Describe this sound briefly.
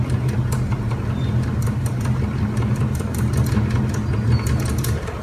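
Home-built crank-and-flywheel magnet-motor machine running steadily: a low hum with fast, continuous mechanical clatter from its rods, bearings and spring-mounted magnet parts.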